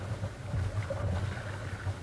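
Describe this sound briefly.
Water lapping and slapping against a plastic kayak's hull while it drifts on calm sea, picked up through the hull by a camera mounted on the kayak: an uneven run of low knocks and small splashes.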